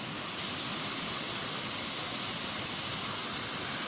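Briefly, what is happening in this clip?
Steady rushing hiss of flowing water, even throughout.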